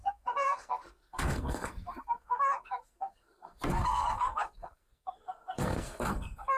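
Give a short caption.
Hens clucking in short calls, broken by several loud rustling thumps as heavy landscape fabric is pulled and shaken loose from the base of the chicken coop.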